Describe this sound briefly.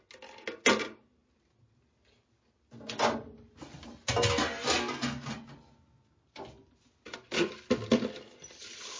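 Wire and plastic baskets and small plastic Cherry MX switch parts clattering as they are handled.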